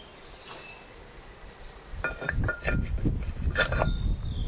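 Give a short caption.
A few light clinks as small clay spice bowls are picked up and set down, some ringing briefly.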